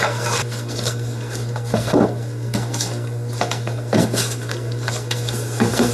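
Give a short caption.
Cardboard boxes and anti-static foam packing peanuts being handled: a handful of short knocks and rustles.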